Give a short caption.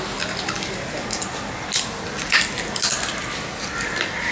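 Close-up wet eating sounds of a person eating rice and fish curry with the fingers: squishing and mouth noises.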